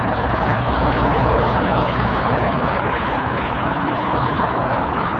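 A steady low mechanical hum and rumble with an even hiss over it, without distinct knocks.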